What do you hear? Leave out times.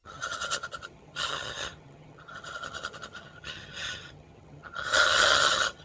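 A person's heavy panting.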